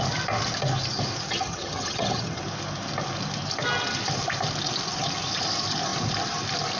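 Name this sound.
frying food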